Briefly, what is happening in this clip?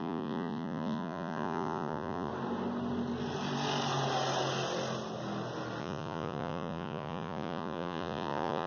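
Engines of a field of super stock race cars running together during a race restart, several engine notes overlapping and rising and falling in pitch.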